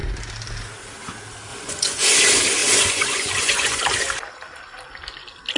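Full cream milk poured from a plastic jug into a steel pot, a steady splashing pour. It swells loudest about one and a half seconds in, holds for about two seconds, then goes softer.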